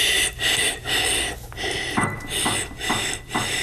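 A man whispering an 'ee' vowel in a string of short breathy puffs, each with a faint thin whistle-like pitch. He is tuning the vowel shape by whisper to find its resonant pitch before adding voice.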